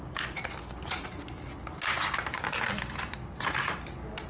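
Clear plastic packaging crinkling and crackling in scattered bursts as it is handled and small plastic hair accessories are pulled from it, the loudest crackle about two seconds in.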